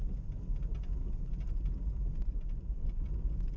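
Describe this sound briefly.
Cabin noise of a Suzuki 4x4 driving slowly over a rough gravel track: a steady low engine and tyre rumble with frequent small clicks and rattles.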